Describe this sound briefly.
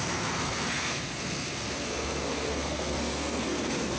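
Istobal M9+ rollover car wash in its wash stage: a steady rush of water spraying and brushes working over the car.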